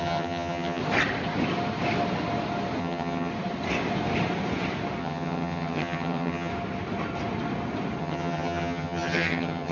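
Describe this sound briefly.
Locomotive-hauled passenger express train approaching and running past on a steel truss rail bridge.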